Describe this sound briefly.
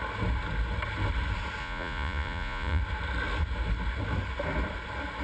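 Sailboat sailing hard and heeled: wind buffeting the microphone and water rushing along the hull, with several bursts of spray hitting the boat.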